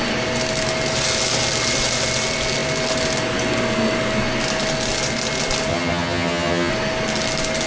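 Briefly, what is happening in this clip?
Gray Shark vacuum running steadily with its brushroll on, sucking up a 'mermaid mix' mess-test spread of small debris. The debris rattles and crackles up the vacuum in repeated stretches, over a steady motor whine.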